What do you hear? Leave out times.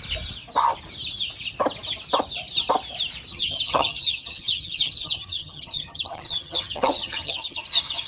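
A brood of chicks peeping nonstop in short, high, downward-sliding cheeps, with an adult hen clucking now and then over them.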